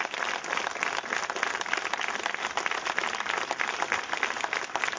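Crowd applauding, with many hands clapping steadily.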